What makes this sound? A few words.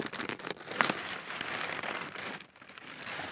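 handling noise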